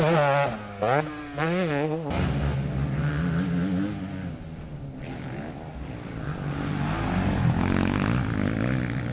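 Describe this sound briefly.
Motocross motorcycle engines revving up and down, with the pitch rising and falling again and again as several bikes accelerate and shift. The sound breaks off abruptly a few times.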